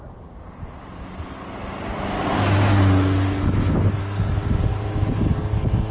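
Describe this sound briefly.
1983 Ford Escort MK3 1.1 driving past.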